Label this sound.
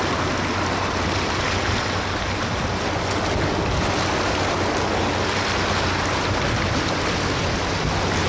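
wind and water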